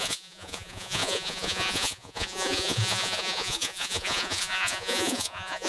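Dry twigs and leaves crackling, rustling and snapping as they are handled and laid between stones for a fire.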